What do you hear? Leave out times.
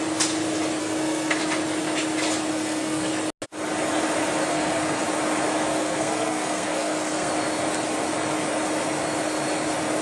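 Steady jet airliner noise: an even whooshing rush with a constant low hum.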